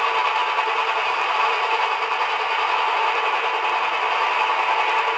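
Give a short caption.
Doubleheaded Nickel Plate Road steam locomotives working hard as they approach, a steady exhaust and running-gear sound with no bass, as on an old film soundtrack.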